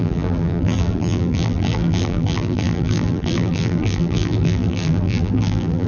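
Spray bottle of rubbing alcohol pumped in a rapid run of short spritzes, several a second, starting about half a second in and stopping shortly before the end.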